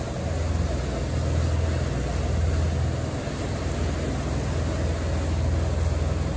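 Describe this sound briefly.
Ferry's engines running steadily under way, a deep drone that swells and eases slightly, over the rush of water churned up in its wake.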